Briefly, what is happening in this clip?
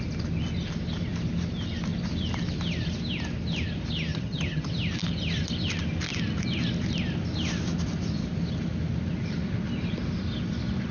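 Backyard ambience: a steady low hum, with a bird singing two runs of quick downward-sweeping notes.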